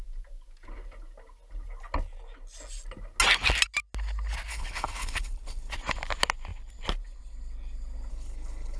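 Boat-mounted action camera being bumped on its mount: a run of sharp knocks and scrapes against the housing, loudest about two and a half to four seconds in, over a steady low rumble that evens out near the end.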